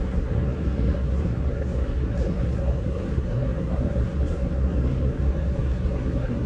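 Steady low rumble of vehicles at a railway station, unchanging throughout with no sharp events.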